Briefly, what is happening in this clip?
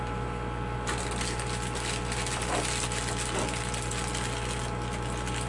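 A steady electrical hum throughout.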